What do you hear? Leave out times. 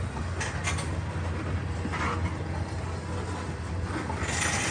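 Freight train of tank cars and boxcars rolling past.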